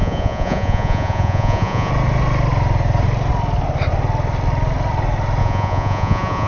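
Motorcycle engine pulling away slowly in a low gear, its revs rising and falling gently as the bike is eased through deep mud ruts.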